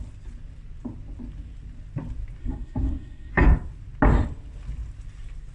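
Hands mixing a wet yeast dough in a glass bowl: soft rubbing and squishing of flour and dough, with a series of short knocks as the bowl shifts on the wooden board, the two loudest about three and a half seconds in.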